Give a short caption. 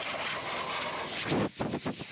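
Compressed air hissing from a hand blow gun as caked dust is blown off a peanut picker and a tractor, over the steady low drone of an engine running.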